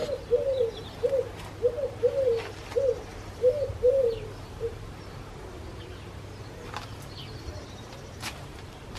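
A pigeon cooing: a run of about ten low, rounded coos that stops about halfway through.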